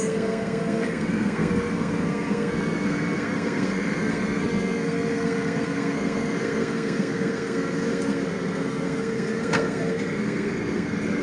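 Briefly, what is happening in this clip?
JCB 3DX backhoe loader's diesel engine running steadily as the backhoe digs a trench, with a steady whine over the engine and several clanks from the bucket and arm.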